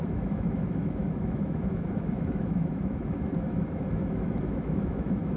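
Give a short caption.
Airbus A321 airliner's jet engines and airflow heard from inside the cabin over the wing, a steady low rumble as the jet taxis onto the runway for takeoff.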